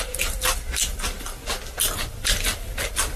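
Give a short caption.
Close-miked eating sounds: faint, irregular wet clicks and smacks of chewing, and of fingers mixing rice and chicken on a plate.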